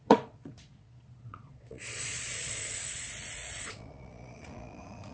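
A drag on a dual-coil vape dripping atomizer: about two seconds of steady airy hiss with a thin high whistle as the coils fire and air is pulled through, then a softer breathy exhale of the vapour. A short sharp click or knock comes just before the drag.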